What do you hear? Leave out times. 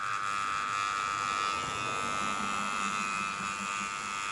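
Corded electric hair clippers buzzing steadily as the blade cuts the hair of the cheek and sideburn.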